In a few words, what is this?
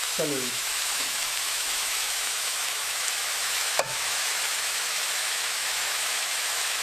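frying vegetables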